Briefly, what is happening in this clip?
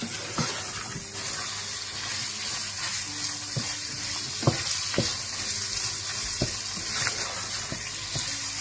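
Chicken pieces sizzling in tomato purée and butter in a nonstick pan while a spatula stirs and scrapes them, with scattered light knocks of the spatula against the pan.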